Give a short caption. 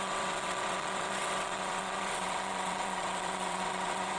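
Steady machine hum from a milling machine converted to AC servo drives, holding several fixed pitches without speeding up or slowing down.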